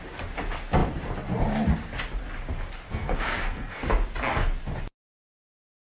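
Cell phone recording played back at reduced speed: a run of low thumps and knocks with a brief deep, drawn-out voice-like sound, cutting off abruptly about five seconds in.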